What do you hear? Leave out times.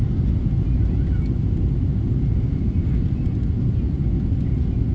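Steady low rumble inside the cabin of a Boeing 777-300ER on final approach: the GE90-115B engines and airflow heard from a window seat beside the wing.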